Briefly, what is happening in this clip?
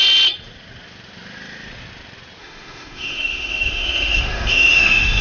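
Vehicle horns honking in slow street traffic.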